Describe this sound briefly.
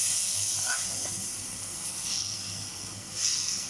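Yogurt-marinated chicken sizzling as it is scraped into a hot pot.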